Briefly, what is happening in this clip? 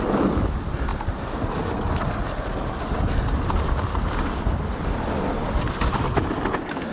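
Wind rushing over the microphone of a mountain bike rider's camera at speed, mixed with the steady rumble of the bike on the trail and scattered knocks.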